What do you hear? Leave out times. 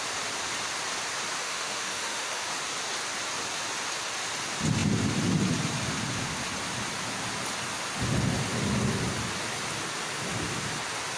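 Heavy rain falling steadily.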